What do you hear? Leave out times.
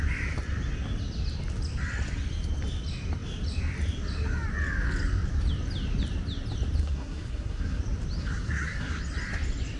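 Several birds calling and chirping, with many short, varied calls and a few quick trills, over a steady low rumble.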